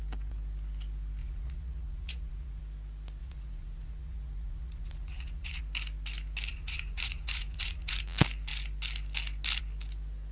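Small plastic toy car parts clicking and snapping as they are pressed together and turned in the hands: a few scattered clicks, then a quick run of sharp clicks in the middle, about four a second, over a faint steady hum.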